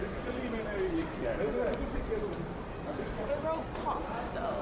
Woodfield Mall, Schaumburg, IL, USA - Santa, Christmas Eve
24 December, ~18:00